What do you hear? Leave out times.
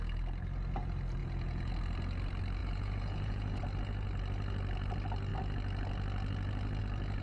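1956 Case 300 tractor engine running steadily while pulling a moldboard plow.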